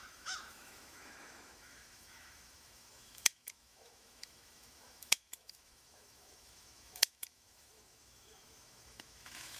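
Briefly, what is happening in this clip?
Scissors snipping through cayenne pepper stems.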